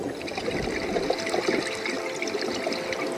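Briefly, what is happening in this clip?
Scuba regulator exhaust underwater.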